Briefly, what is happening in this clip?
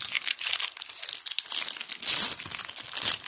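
Foil wrapper of a Match Attax trading-card booster pack being torn open and crinkled by hand: a dense, continuous crackle with tearing, louder in several spurts.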